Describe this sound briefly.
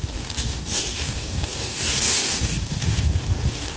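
Outdoor ambience: a low, uneven rumble of wind on the microphone.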